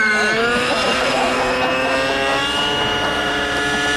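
Two radio-controlled model helicopters, among them a T-Rex 600N nitro, flying overhead: the engines and rotors make a steady whine of several tones. The pitch dips about half a second in, then settles.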